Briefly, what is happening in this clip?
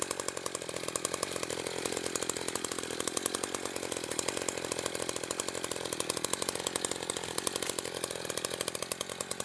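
New ECHO CS-590 Timber Wolf chainsaw's two-stroke engine, in its break-in period.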